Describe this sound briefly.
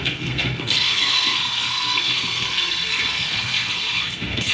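Steel sword blade ground against a motor-driven grinding wheel to put an edge on it.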